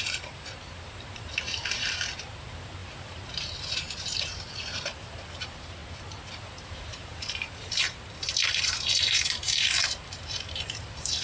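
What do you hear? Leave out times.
Peel-off face mask film being pulled off the skin.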